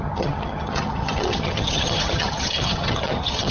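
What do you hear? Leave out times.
Irregular rattling, clicking and knocking from hands working at a glazed wooden door.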